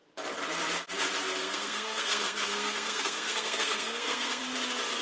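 Philips mixer grinder's motor running at full speed, grinding raw chicken breast into keema in its steel jar: a steady whine with a churning rush. It switches on about half a second in, cuts out for an instant about a second in, then runs on steadily.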